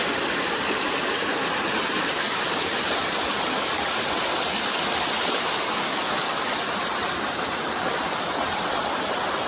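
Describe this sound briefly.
Water pouring out of a pipe into a shallow stream, a steady rushing and splashing. A few short sharp clicks stand out over it.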